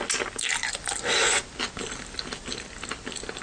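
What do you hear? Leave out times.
Close-miked chewing of spicy wide hand-pulled Shanxi noodles.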